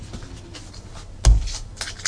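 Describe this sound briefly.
Trading cards being handled at a table.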